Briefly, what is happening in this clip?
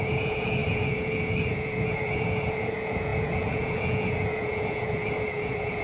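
Wind buffeting and road noise from a KTM Duke 200 coasting downhill with its engine dead, with a steady whine over the rumble.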